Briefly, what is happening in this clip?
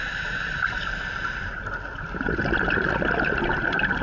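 A scuba diver breathing through a regulator underwater.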